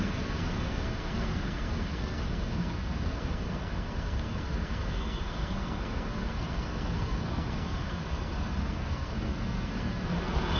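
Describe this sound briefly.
Busy city street traffic: a steady hum of car and bus engines and tyres.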